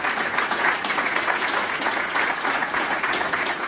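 A roomful of people applauding: many hands clapping in a steady, dense patter.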